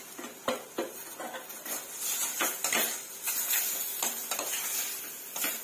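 Metal spoon stirring sliced chicken breast in a stainless steel saucepan, with irregular clinks and scrapes against the pot's side, about eight in a few seconds.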